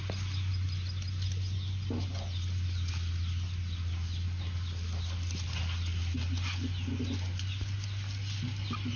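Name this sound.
animal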